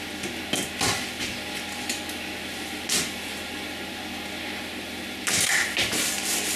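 Foil crumble trays being lifted off a baking tray and set down on a worktop: a handful of sharp clicks and knocks, the loudest cluster about two-thirds of the way through.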